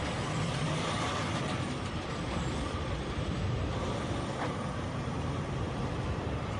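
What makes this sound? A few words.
truck engine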